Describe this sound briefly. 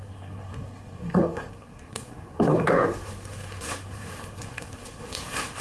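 Plastic breast pump parts (bottles, flanges and tubing) being handled and set down on a table: scattered light clicks and taps.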